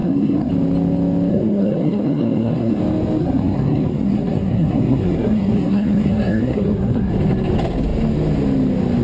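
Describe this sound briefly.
Porsche 928's V8 engine under race load, heard from inside the cabin.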